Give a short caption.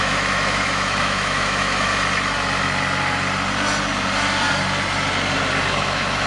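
2004 New Holland TC33DA tractor's Shibaura 1.5-litre three-cylinder diesel engine running steadily.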